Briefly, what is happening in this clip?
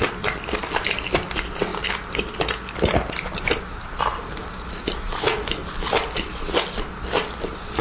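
Close-miked chewing and biting of rice, seaweed and gondre (Korean thistle greens). Many small wet mouth clicks and smacks follow each other irregularly throughout.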